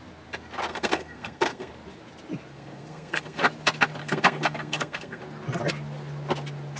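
Hand tools and bolts clicking and clinking as the bolts holding the metal radiator support are tightened, with a steady low hum coming in about two and a half seconds in.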